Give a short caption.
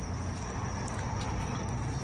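Steady low rumble of street ambience with a thin, continuous high-pitched tone over it and a few faint clicks.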